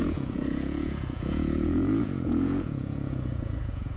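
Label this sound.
dirt bike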